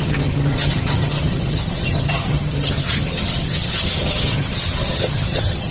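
Pot of broth boiling hard, the bubbles popping in an irregular patter of small clicks over a low steady hum.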